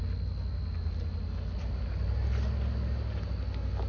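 Land Rover Discovery 2 engine running low and steady as the truck crawls up a rocky trail, its rumble rising slightly about halfway through, with a few faint crunching footsteps.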